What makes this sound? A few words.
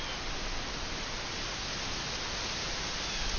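wind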